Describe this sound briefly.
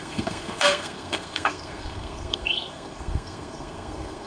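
A .22 air rifle firing a Sussex Sabo sabot round.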